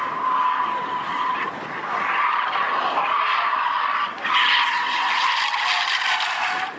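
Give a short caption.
Car drifting.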